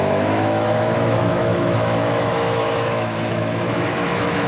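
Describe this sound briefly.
Lifted mud bog truck on tall tractor tyres racing across a mud pit.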